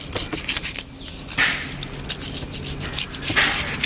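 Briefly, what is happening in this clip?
Moss being scraped and torn up from damp ground with a flat scrap of cardboard and by hand.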